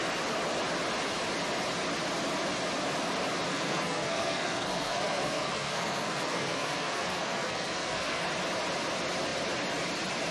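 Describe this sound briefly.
AV-8B Harrier's Rolls-Royce Pegasus vectored-thrust turbofan running at hover power as the jet holds a hover and descends for a vertical landing. It makes a loud, steady rushing noise that does not change.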